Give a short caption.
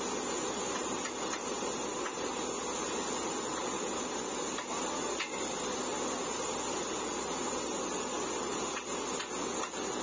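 Truck-mounted borewell drilling rig running: the engine and air compressor drone steadily while the down-the-hole hammer pounds away in the borehole.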